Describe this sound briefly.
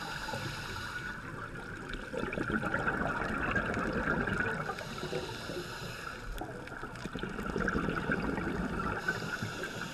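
Scuba diver breathing through a regulator underwater.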